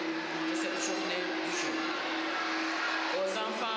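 Indistinct voices in a large, echoing hall over a steady low hum, with a burst of talk near the end.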